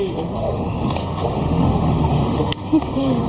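A person's voice over steady low rumbling background noise, with a single sharp click about two and a half seconds in.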